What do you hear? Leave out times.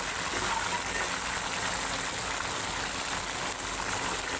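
Rabbit meat and its cooking liquid sizzling and bubbling in hot oil in an iron karahi, a steady hiss.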